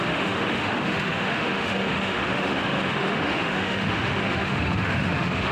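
Steady light rain falling, a continuous patter with scattered faint drips.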